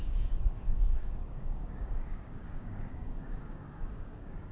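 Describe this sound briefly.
Birds calling over a steady outdoor background.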